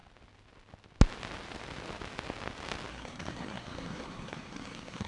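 Surface noise of an old film soundtrack running out past the end of the reel: faint hiss, a sharp pop just over half a second in, then louder, steady hiss with scattered crackling clicks.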